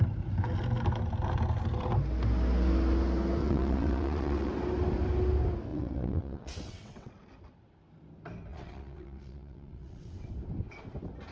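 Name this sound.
garbage truck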